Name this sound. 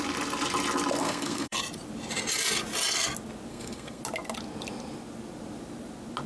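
pouring sauce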